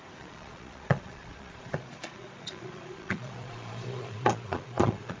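Scattered sharp clicks and taps from small parts and tools being handled on a workbench: a ceiling-fan regulator's rotary switch and capacitor, and a screwdriver. About seven in all, the loudest a little over a second in and twice near the end, with a low hum joining in for a couple of seconds in the second half.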